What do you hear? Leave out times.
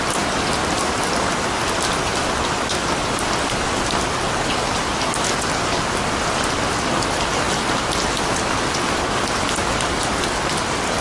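Steady rain falling: a continuous hiss dotted with many sharp ticks of single drops striking.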